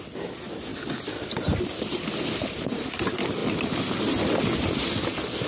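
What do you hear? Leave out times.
Tall grass rustling and swishing against a dirt bike and rider as they push slowly through it, growing louder as the bike moves in, with scattered clicks and knocks from the bike.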